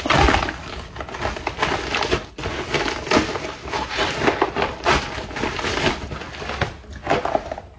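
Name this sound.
plastic mailer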